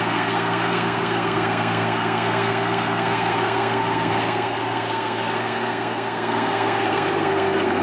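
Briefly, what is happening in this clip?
John Deere 8300 tractor's six-cylinder diesel running steadily under load as it pulls a Case IH 5400 grain drill past.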